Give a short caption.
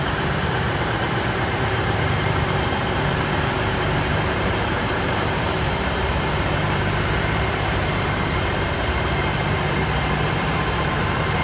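Diesel train engine idling steadily.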